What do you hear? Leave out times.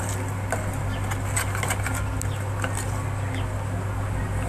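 Small wire whisk beating thick gram-flour batter in a bowl, mixing in baking soda: faint wet stirring with scattered light clicks, over a steady low hum.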